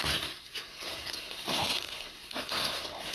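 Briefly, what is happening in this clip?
Leafy herb stems being pulled and torn by hand.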